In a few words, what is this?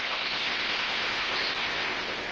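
rain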